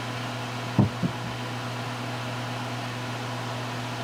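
Steady low hum with fan-like noise, and two brief soft sounds about a second in.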